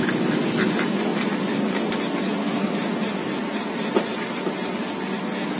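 Hands handling a Mitsuyama portable Bluetooth speaker: faint rubbing and scraping of fingers on its case, with a few small clicks, over a low steady hum.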